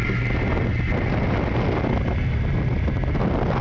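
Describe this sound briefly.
Wind buffeting the microphone over the steady drone of an outboard motor as a small open fiberglass boat runs at speed, with water rushing along the hull.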